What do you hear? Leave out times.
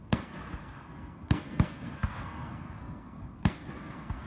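Aerial firework shells bursting.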